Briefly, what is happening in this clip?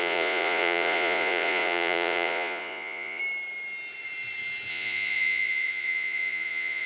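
GE J79 turbojet running at full military power, heard from a few hundred yards as a dense, steady roar.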